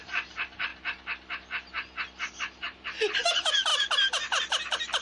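A man laughing hard, a rapid run of 'ha-ha-ha' pulses about six a second. About three seconds in it grows louder and higher-pitched, almost like honking.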